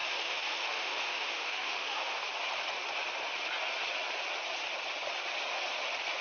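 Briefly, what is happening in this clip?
Mountain stream rushing over rocks and white water, a steady hiss-like roar that holds at one level.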